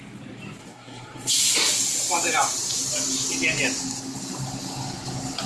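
Food sizzling in hot oil in a restaurant wok: a loud hiss starts suddenly just under one and a half seconds in and carries on steadily, over a steady low hum.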